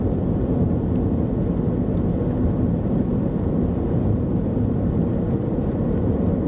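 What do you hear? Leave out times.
Steady road and engine noise from a vehicle driving on a snow-covered highway, with tyres running on packed snow.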